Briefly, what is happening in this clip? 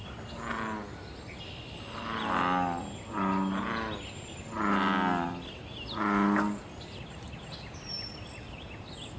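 Male American bullfrogs calling.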